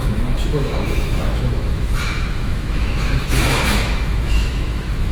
The Seagull On The Bund, Shanghai - In the hotel lobby
In the hotel lobby, Binaural recording, Zoom H6+ Soundman OKM II
Shanghai, China, 4 December 2013, 09:57